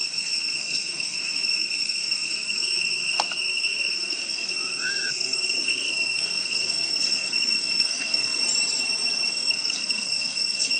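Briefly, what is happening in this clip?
Steady high-pitched drone of insects, unbroken at fixed pitches.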